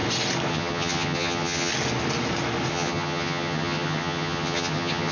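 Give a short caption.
Paper packaging and tissue paper being handled: scattered crinkling and rustling with light taps and clicks as a gift box and cards are moved about, over a faint steady hum.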